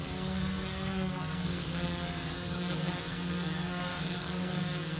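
3D-printed quadcopter hovering, its four electric motors and propellers making a steady, pitched buzzing hum.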